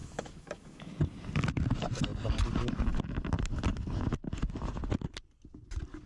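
Irregular knocks, clicks and scrapes on a small wooden fishing boat, over a low rumble of wind on the microphone.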